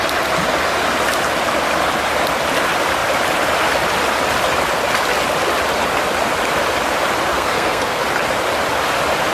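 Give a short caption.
Rushing river water over rapids, a steady even rush.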